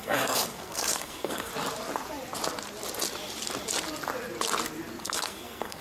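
Footsteps on a path, irregular steps about two a second at most, with people talking in the background.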